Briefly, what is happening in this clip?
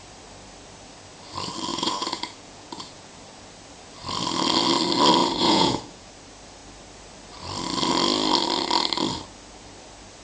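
A sleeper snoring steadily.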